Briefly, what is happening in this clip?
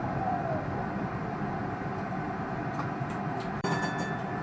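A tram running along the rails, heard from inside the driver's cab, with a steady rolling and motor noise.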